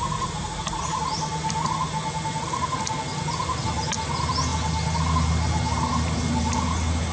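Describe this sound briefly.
Birds calling outdoors.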